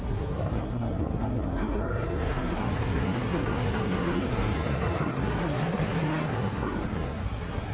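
Strong wind rushing over the camera microphone as a tandem parachute canopy is pulled into a fast, steep right-hand turn.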